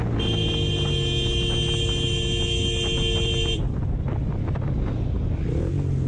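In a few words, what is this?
vehicle horn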